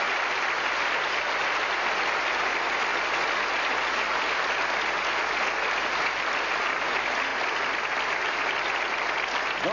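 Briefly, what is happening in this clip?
Large theatre audience applauding, starting abruptly and holding steady.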